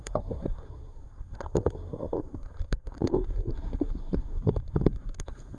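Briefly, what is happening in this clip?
Muffled underwater noise picked up by a submerged camera: a low rumble with many scattered clicks and knocks.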